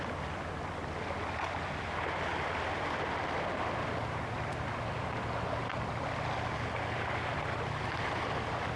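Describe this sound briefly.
Wind and small waves washing against a stone seawall.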